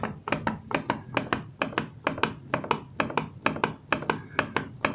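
A pop-pop boat engine running out of water over an alcohol burner, popping rapidly and a little unevenly, several pops a second. Each pop is the thin aluminium boiler's diaphragm flexing as the water inside flashes to vapour and condenses back to liquid.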